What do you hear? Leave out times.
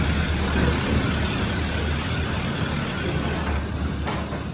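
Air-powered mine train running along the rails through a rock tunnel.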